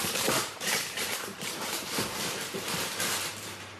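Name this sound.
tissue paper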